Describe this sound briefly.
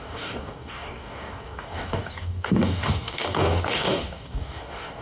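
Microfiber towel rubbing over matte black vinyl film as it is smoothed onto a car hood, in irregular scratchy strokes, with the film rustling where it is held and lifted.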